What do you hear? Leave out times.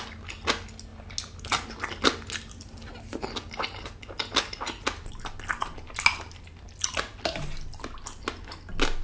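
A person chewing and biting food close to the microphone, mouthfuls of stir-fried spicy pork meal with crunchy bites, in many irregular clicks and smacks.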